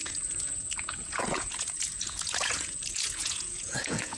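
Wet mud squelching as a hand grabs a swamp eel and pushes it into a mud-caked pot: a few separate wet slaps and sucks, the loudest about one and a half seconds in.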